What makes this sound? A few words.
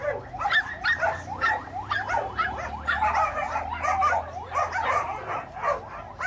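dog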